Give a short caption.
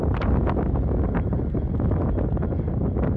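Heavy wind buffeting the microphone over the steady drone of a small propeller airplane flying past.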